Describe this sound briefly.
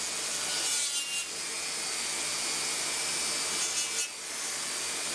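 Handheld rotary tool with a small abrasive cutoff wheel grinding through copper-clad circuit board, a continuous harsh grinding hiss.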